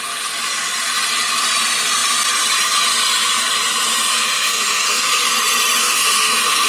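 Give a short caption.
Austerity 0-6-0 saddle-tank steam locomotive drawing into the station with a train, its sound growing louder as it nears.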